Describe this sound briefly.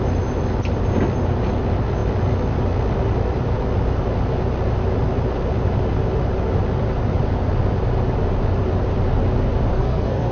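Semi-truck diesel engine and road noise heard inside the cab, a steady low rumble as the truck rolls slowly in traffic.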